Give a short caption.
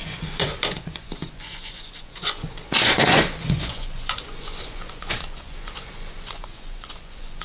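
Plastic clicks and scrapes as a screwdriver and fingers lever the circuit board and motor of a Dyson V8 vacuum up out of its plastic housing.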